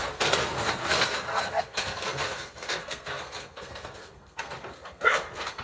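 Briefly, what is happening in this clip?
Dogs barking in loud, uneven bursts while confronting a snake.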